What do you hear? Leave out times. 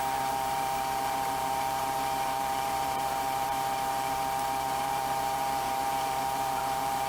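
Steady electrical hum with a higher whine, unchanging throughout.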